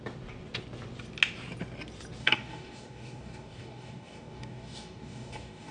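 Light kitchen clicks and taps of utensils and dishes, with two sharper clinks about one and two seconds in, the second ringing briefly. A low steady hum runs underneath.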